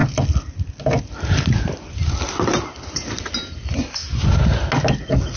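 Keys clinking and a key being tried in the door lock of a BMW E30, a run of small irregular clicks and scrapes with low knocks from handling.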